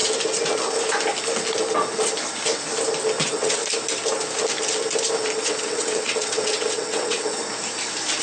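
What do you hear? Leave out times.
Bullmastiff puppies moving about on blanket and bedding, with scattered short whimpers and squeaks and light scuffling clicks.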